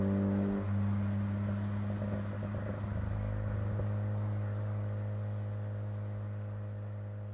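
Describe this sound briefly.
Car engine and exhaust droning at a steady cruise.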